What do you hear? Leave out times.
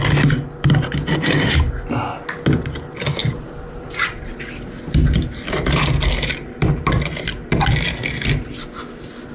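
Hand work on a glass tile wall: a utility knife blade scraping along the joints between glass tiles, with irregular clicks and taps of the tools against the tile and short bursts of scraping.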